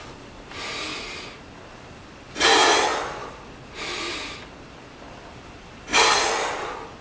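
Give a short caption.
A man breathing hard through a set of bent-over dumbbell Y raises: a loud, forceful breath out as each rep goes up.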